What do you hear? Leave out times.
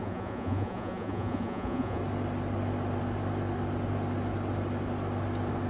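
MeacoDry Arete One 25L dehumidifier running, its top control panel vibrating against the casing: a steady low buzz over the machine's running hum. The vibration is a fault in the panel's fit.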